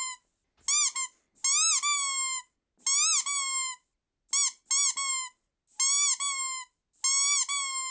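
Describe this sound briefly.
Rubber squeaky dog toy squeezed again and again: short high squeaks that rise and fall in pitch, coming in ones, twos and threes with brief silences between.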